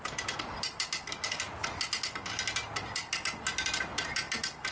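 Hand-operated come-along ratchet being cranked, its pawl clicking in quick runs about every half second as it winches a boat up onto its trailer under load.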